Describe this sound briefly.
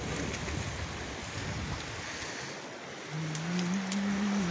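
Small sea waves washing and breaking against a rocky shore, a steady wash of water.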